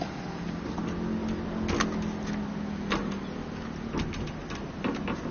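Scattered light clicks and taps as a tempered glass panel is nudged into line with a suction-cup lifter and shims, over a steady low engine-like hum.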